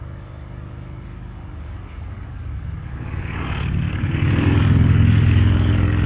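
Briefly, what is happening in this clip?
A motor vehicle's engine running.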